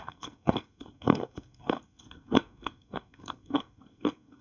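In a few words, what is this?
chalk chewing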